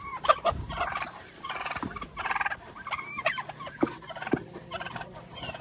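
Domestic turkeys gobbling over and over, a string of fast rattling calls, with a few sharp knocks in between.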